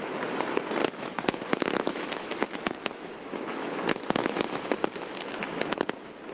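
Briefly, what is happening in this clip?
Fireworks display: aerial shells bursting in a dense, continuous barrage, many sharp bangs over a steady crackle.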